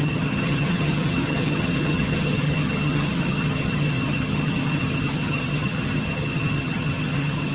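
Steady background noise: a low rumble with a constant high-pitched whine at two pitches over it, unchanging throughout.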